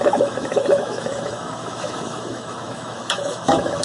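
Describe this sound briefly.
An 11 mm wrench working the bolts on a hot-water heating circulator pump: scattered metal clicks and scraping as the tool is fitted and turned.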